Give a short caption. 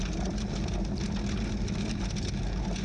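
Kubota LX2980 front-mount snow blower's auger and fan churning through snow, over the steady running of the Kubota LX2610 tractor's three-cylinder diesel engine under load.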